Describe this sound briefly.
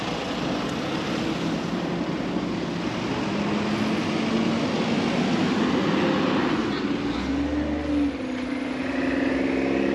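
Road traffic passing close by: motor vehicle engines rising steadily in pitch as they accelerate, over a constant hiss of tyres on the road.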